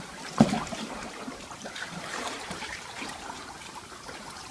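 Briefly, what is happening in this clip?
Swimming-pool water sloshing and lapping against the pool edges, stirred up by earthquake shaking. It is faint, with a few louder surges.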